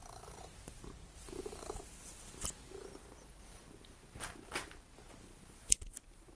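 Domestic cat purring close by, with several sharp clicks and knocks, the loudest about five and a half seconds in.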